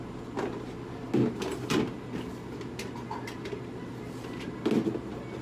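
A few sharp knocks and clunks, the loudest about a second in and another about four and a half seconds in, over a faint steady low hum.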